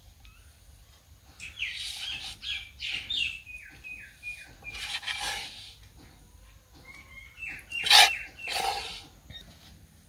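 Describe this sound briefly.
A spoon scraping cooked besan bhindi out of a pan onto a plate in a few quiet strokes.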